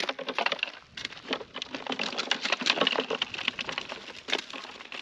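Live yabbies (freshwater crayfish) clattering and scrabbling against the wire mesh of an open-top lift net and the plastic esky as they are shaken out of the net into it: a dense, irregular run of clicks and rattles.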